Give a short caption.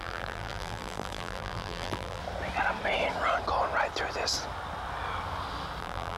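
Dry corn stalks and leaves rustling and crackling as people push through a standing cornfield, over a steady low hum.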